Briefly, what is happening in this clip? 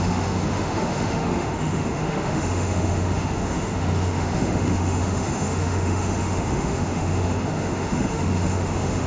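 Heavy diesel engines of a Komatsu PC1800 hydraulic mining excavator and a Caterpillar 777D haul truck running with a steady low drone that swells and eases as the excavator swings and digs.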